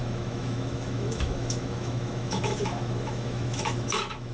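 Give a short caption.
Scattered small metallic clicks and taps as the microscopy base and its screws are fitted onto the rheometer.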